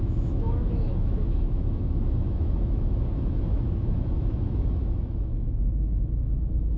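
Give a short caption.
Steady low road and engine rumble heard from inside a car driving on a highway.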